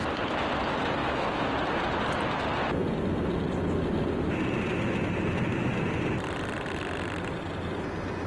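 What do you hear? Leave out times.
Steady background rushing noise with no voices, changing abruptly in level and tone several times as one ambient recording cuts to the next.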